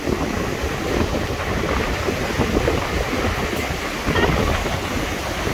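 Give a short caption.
Wind buffeting the microphone over small Baltic Sea waves breaking on a sandy shore: a continuous, uneven rushing noise.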